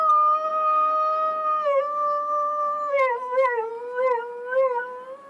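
A dog howling, set off by a siren: one long howl that rises and holds steady for about two seconds, then wavers and breaks into short yelping swoops before it stops.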